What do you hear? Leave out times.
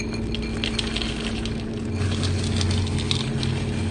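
Chopped pecans poured into thick cookie dough in a mixing bowl.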